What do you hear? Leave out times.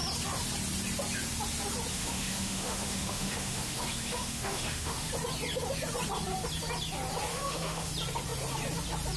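A flock of free-range village chickens clucking as they feed.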